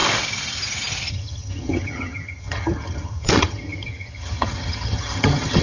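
A single sharp click about three seconds in, with a few soft knocks before and after it.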